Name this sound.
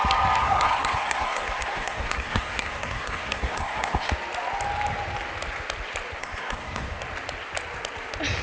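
applause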